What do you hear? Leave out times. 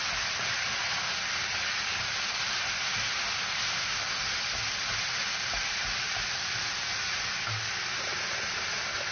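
Minced meat and diced carrot sizzling steadily in a frying pan as they are stirred with a wooden spatula.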